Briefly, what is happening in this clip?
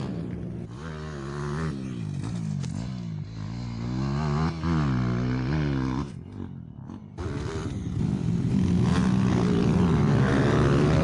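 Pit bike engines racing on a dirt track, revving up and down as the riders work the throttle through the corners.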